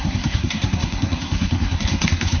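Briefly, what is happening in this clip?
An older John Deere farm tractor's engine running steadily at idle, a loud, rapid, even putter with some light mechanical clatter.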